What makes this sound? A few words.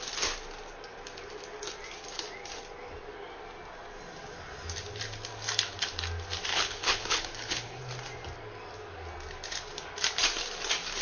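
plastic wrapping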